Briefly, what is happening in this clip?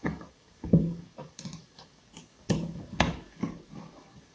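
Irregular clicks, taps and knocks of a Bosch PMF 220 CE oscillating multi-tool being handled, its metal saw blade and clamp worked by hand and an Allen key fitted to the clamping screw for a blade change. The motor is not running.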